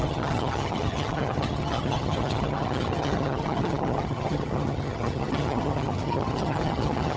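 Passenger train running along the line, heard from aboard the moving coach: a steady rumble of wheels on rail with irregular clicks and clacks as the wheels pass rail joints.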